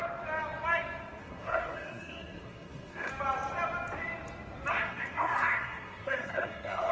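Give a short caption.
A man speaking at length to a crowd, in continuous phrases with short pauses.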